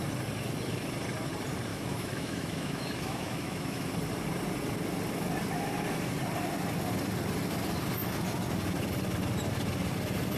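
Diesel locomotive engine running as the train approaches, a steady low hum that slowly grows louder toward the end.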